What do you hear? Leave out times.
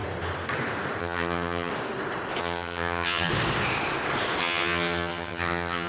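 Table tennis ball clicking off bats and table in a rally, with further ball clicks from nearby tables.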